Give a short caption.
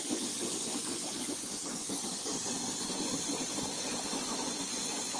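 Plasma cutting torch on a portable CNC gantry cutting steel plate: a steady hiss of the arc and its gas jet.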